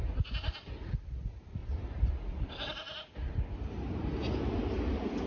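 Goat bleating: two calls about two seconds apart, then a short third one near the end, over low thumps and rustling.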